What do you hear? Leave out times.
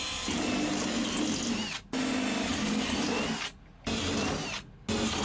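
Milwaukee M18 Fuel cordless drill boring holes in a tractor's sheet-steel fender.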